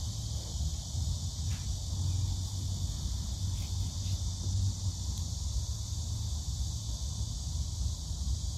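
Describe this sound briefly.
Steady high-pitched insect chorus, with a low background hum and a few faint handling clicks.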